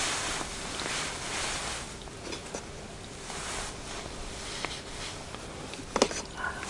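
Ladle serving hot pot from a metal camp pot into a silicone bowl: a few light clinks and scrapes against the pot, with a sharper knock about six seconds in, over a steady hiss.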